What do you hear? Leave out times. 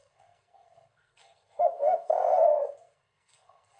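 Spotted dove cooing, the 'kuk 3' call type: a first run of about six quick coos.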